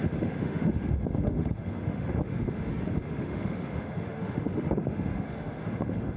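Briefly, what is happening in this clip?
Passenger coaches of a long-distance train rolling past close by: a steady rumble with wheels clicking on the track at irregular intervals.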